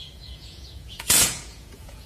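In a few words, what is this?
metal target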